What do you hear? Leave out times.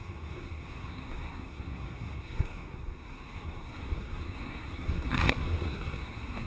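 Wind rushing over the microphone of a camera worn while kiteboarding, mixed with the board skimming over the water, as a steady noisy rush. A few sharp slaps cut through it.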